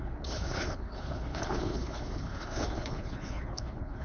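People slurping and eating hot instant ramen noodles: a series of short, noisy slurps, with chopsticks scraping in bowls and the pan.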